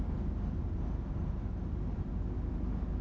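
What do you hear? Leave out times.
1962 Chevrolet stepside pickup cruising at steady highway speed, heard inside the cab: a continuous engine drone mixed with road noise.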